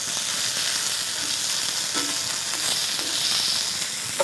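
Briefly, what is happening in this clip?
Beef eye fillet medallions sizzling as they sear in a very hot pan of olive oil; the sizzle starts suddenly as the meat goes in and stays steady.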